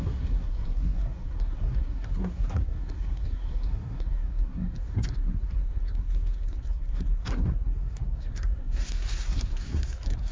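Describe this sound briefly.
Car on the move.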